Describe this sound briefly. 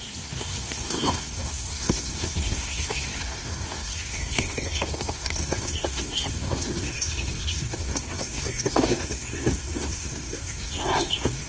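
Garden hose spray hissing and splattering on dry ground while dogs lunge and bite at the stream, with many short irregular snaps and splashes and the dogs' breathing mixed in.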